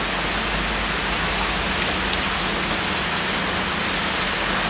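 Steady rain falling on a wet street, an even hiss with no breaks.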